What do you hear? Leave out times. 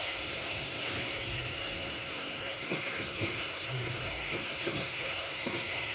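Onions, ginger-garlic paste and ground turmeric, chilli and coriander sizzling in hot mustard oil in a pressure cooker as the masala is fried. A wooden spatula stirs it, scraping and knocking against the pot now and then.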